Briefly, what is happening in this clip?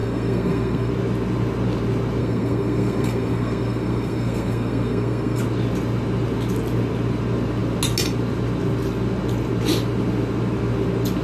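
A man eating rice and fried tilapia with his hands: a few soft clicks and smacks of chewing and handling the plate.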